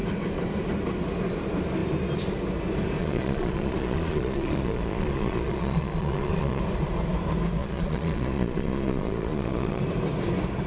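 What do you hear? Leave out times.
Freight cars of a mixed manifest train rolling past at a grade crossing: a steady loud rumble and clatter of steel wheels on the rails.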